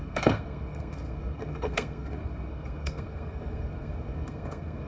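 Sheet-metal parts of an all-in-one PC's chassis clicking and clattering as a metal shield plate is handled and set into place, with the loudest knocks about half a second in and about two seconds in, over a steady low hum.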